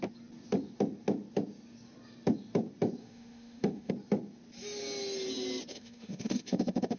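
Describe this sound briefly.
Repeated sharp knocks on composite deck boards, coming in quick clusters of two to four.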